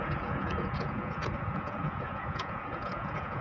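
Light plastic clicks and scratches, scattered and irregular, as a white plastic part of an inkjet printer's paper-feed mechanism is handled and fitted back into place.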